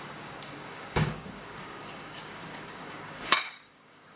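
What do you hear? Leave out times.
Chef's knife knocking and tapping on a wooden cutting board, with clinks of a ceramic plate as the chopped cilantro is moved onto it; the knocks come at irregular intervals.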